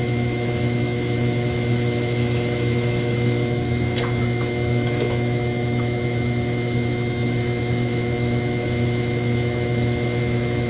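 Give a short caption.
Electric potter's wheel motor running with a steady hum, and a few faint clicks.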